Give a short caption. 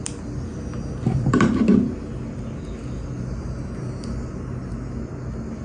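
Fingers handling a small plastic Bluetooth dongle and pressing its button.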